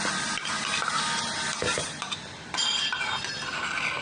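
Renovation work by nearby workmen: a steady hissing machine noise with scattered knocks and taps, easing about two seconds in, then a brief machine whine.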